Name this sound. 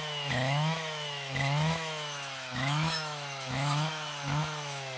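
brushcutter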